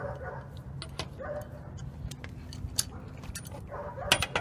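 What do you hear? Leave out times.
Irregular metallic clinks and clicks of steel lug nuts, sockets and a wrench being handled and run onto the wheel studs as a wheel is bolted on, with short ringing chinks of metal on metal.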